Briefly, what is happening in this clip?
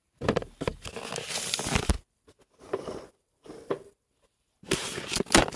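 Handling noise from the camera being picked up and moved about.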